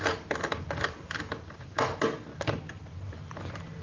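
Irregular small clicks and taps of a screwdriver and wire against the plastic terminal of a DIN-rail circuit-breaker isolator as a wire is fastened in, with the loudest two clicks about two seconds in.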